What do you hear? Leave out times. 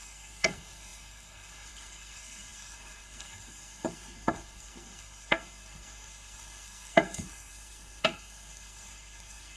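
Wooden spatula knocking and scraping against a nonstick frying pan as udon noodles with prawns and vegetables are stir-fried, in irregular taps over a faint sizzle.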